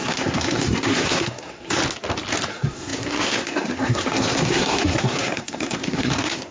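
Clear plastic bags around new exhaust pipes crinkling and rustling as they are handled in a cardboard box, an irregular crackle with a short lull about one and a half seconds in.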